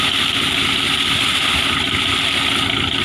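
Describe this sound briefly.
Engine of a truck-mounted air compressor running steadily under load, with the rush of compressed air driving water and sludge out of a borewell. The sound shifts abruptly a few times without stopping.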